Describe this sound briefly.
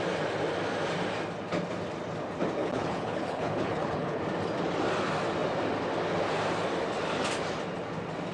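South Australian Railways Bluebird diesel railcar running along broad-gauge track, heard from aboard: a steady running noise of engine and wheels.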